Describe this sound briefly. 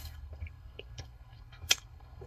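A person chewing a bite of a dense, chewy protein bar topped with biscuit pieces: scattered soft chewing clicks and small crunches.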